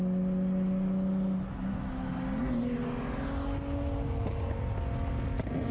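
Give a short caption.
Car engines and exhausts on a highway at speed, heard from inside a moving car.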